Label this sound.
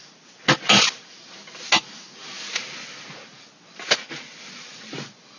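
household items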